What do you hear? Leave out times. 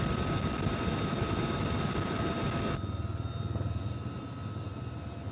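UH-1Y Venom helicopter heard from inside the cabin: its twin turboshaft engines and rotor run steadily, with a high steady whine over the noise. The level jumps up and down abruptly several times.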